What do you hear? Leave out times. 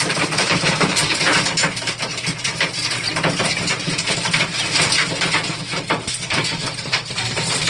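Caged Jumbo Wild coturnix quail.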